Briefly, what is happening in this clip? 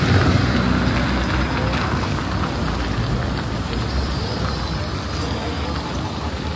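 Outdoor ambient noise.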